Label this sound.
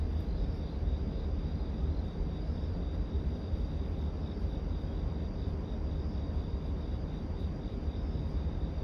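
train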